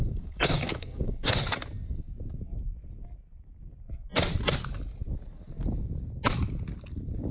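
Shotgun shots fired at a flock of geese flying over, four in all: about half a second in, just under one and a half seconds in, about four seconds in and near six and a half seconds in. A steady low rumble runs beneath them.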